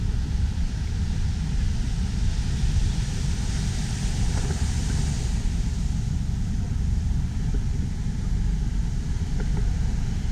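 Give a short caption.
Wind rumbling on the microphone, a steady low buffeting over a faint outdoor hiss.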